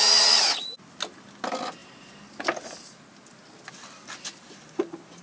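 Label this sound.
cordless drill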